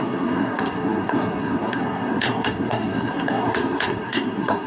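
Spoon clinking against a glass bowl while stirring thick gram-flour batter: a string of sharp clicks, one near the start and a quick run of them in the second half, over a steady low hum.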